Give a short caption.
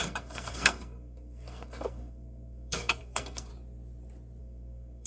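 A spoon clinking and scraping against a jar of yogurt in irregular taps, some with a short ring after them, over a steady low hum.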